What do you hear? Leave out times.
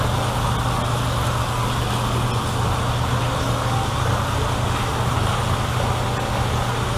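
Small artificial waterfall splashing into a pond: a steady rushing of falling water with an even low hum underneath.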